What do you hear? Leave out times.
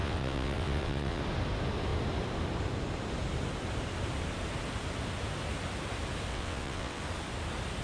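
Waterfall on the Amnicon River, a steady rush of falling and churning water.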